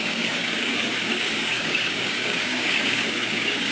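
Small radio-controlled toy monster truck driving across a hardwood floor: a steady whir from its electric motor and gears.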